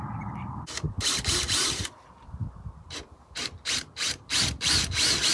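A hand tool rasping on wood in repeated strokes. The strokes start about a second in, with one longer stroke followed by a run of short strokes that come faster near the end.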